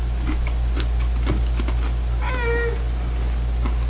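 A cat meowing once, briefly, about halfway through, over a steady low electrical hum and a few faint clicks.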